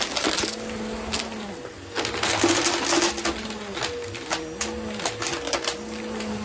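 Bissell Helix upright vacuum cleaner running with a steady motor hum while it is pushed back and forth over carpet; its note rises and falls with each stroke. Bits of debris click and rattle as they are sucked up.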